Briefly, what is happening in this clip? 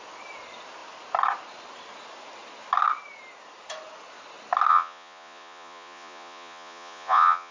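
A frog calling.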